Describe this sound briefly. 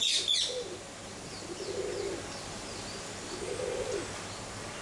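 Birds calling outdoors.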